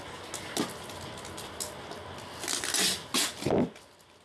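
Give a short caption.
Parcel packaging being cut and torn open by hand.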